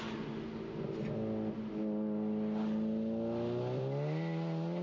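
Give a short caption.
Volkswagen Golf GTI Mk7's turbocharged 2.0-litre four-cylinder, fitted with an upgraded IS38-type turbo, heard from inside the cabin under hard acceleration.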